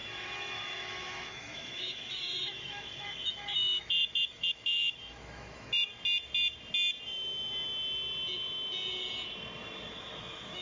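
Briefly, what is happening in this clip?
A convoy of farm tractors rolling past with engines running and horns honking again and again: some long held blasts and several quick runs of short toots.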